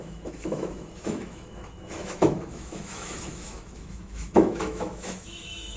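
Large cardboard television carton being opened and handled: cardboard scraping and rustling, with two sharp knocks, one about two seconds in and a louder one a couple of seconds later.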